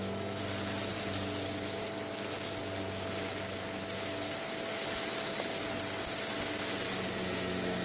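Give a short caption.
Shark Rotator Powered Lift-Away upright vacuum running on carpet, a steady motor whine with the rush of suction that swells and dips as the head is pushed back and forth.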